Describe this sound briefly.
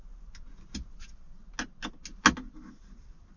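Small clicks and taps from a T-handle hex key turning a screw in a 3D-printed dashboard phone-mount post, tightening the ball joint.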